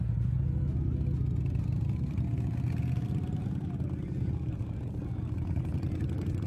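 A line of large touring motorcycles riding past one after another, their engines running loudly.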